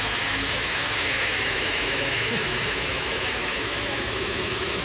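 Compressed-air jet hissing steadily, blowing a motorcycle clean during its wash.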